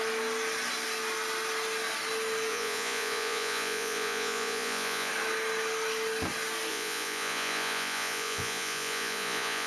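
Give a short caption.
ProTeam commercial backpack vacuum running steadily while its floor tool is pushed over carpet: a constant motor hum with one held tone, broken by a few faint knocks.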